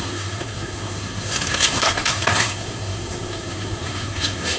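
Light handling noises as fruit is set on the pizza: a few soft clicks and rustles about two seconds in, fainter ones near the end, over a steady low hum.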